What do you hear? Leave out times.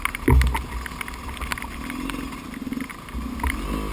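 Two-stroke dirt bike jolting down a rough, rocky trail: irregular knocks and thumps from the bike and its camera mount hitting rocks.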